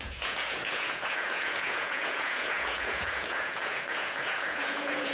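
Audience applauding, breaking out suddenly just after the start and going on steadily.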